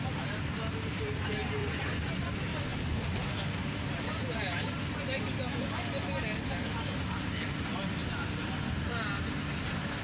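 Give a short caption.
Engine and road rumble of a moving road vehicle, heard from inside the cabin.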